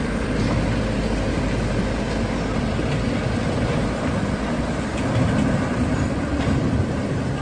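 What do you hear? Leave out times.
Diesel cargo truck engines running at low speed, the sound swelling and easing as the trucks pull through deep potholes.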